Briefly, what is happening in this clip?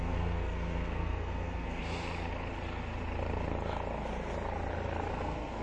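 Helicopter flying over the valley: a steady, low engine-and-rotor drone.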